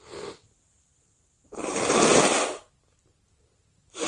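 A person with a head cold: a brief faint breath, then a loud, noisy rush of air through the nose and mouth lasting about a second.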